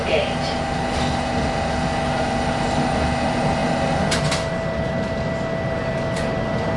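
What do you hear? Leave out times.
London Underground train at a platform.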